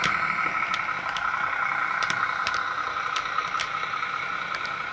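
Bachmann OO-gauge Windhoff MPV model train running along the track under its sound decoder: a steady whirring hum with scattered sharp clicks of the wheels over rail joints and points, easing off a little as it draws away.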